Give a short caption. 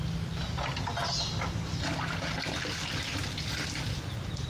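Wet laundry being handled and hung on a wire clothesline.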